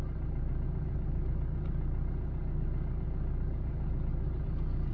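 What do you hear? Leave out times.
Steady low rumble of street traffic and engines, with a few faint, short high-pitched sounds over it.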